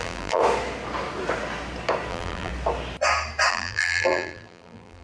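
Metal parts of a split conveyor drive shaft knocking and clicking as the two halves are pushed back together by hand. There are a few separate sharp knocks, the loudest under half a second in, then a quick run of brighter clinks around two and a half to three and a half seconds in.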